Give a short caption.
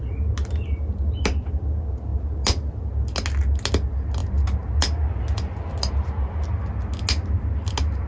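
Flint Ridge flint being pressure flaked.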